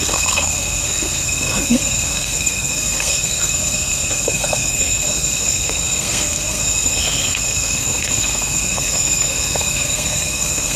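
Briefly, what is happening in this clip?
Night insects trilling steadily in several high, even tones, with a few short clicks and knocks of eating.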